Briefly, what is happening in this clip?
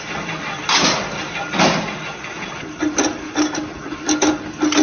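Flywheel-driven mechanical power press punching washers out of scrap steel compressor shells.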